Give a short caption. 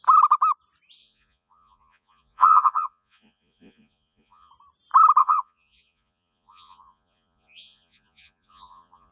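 Zebra dove (perkutut) cooing: a rapid run of short coo notes.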